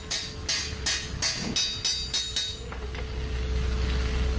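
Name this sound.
hammer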